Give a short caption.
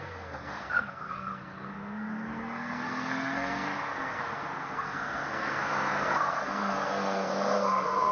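Nissan R32 Skyline sedan's engine revving up again and again as the car is slid through tight turns.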